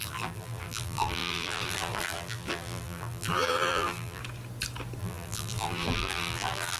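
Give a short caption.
Close-miked mouth sounds of someone eating a Dairy Queen M&M Blizzard by the spoonful: wet chewing and smacking, with irregular crunches of candy pieces.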